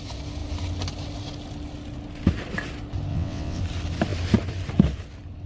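Plastic grocery bags rustling as groceries are loaded from a shopping cart into a car, with a few sharp knocks near the end of the loading, over a steady low rumble.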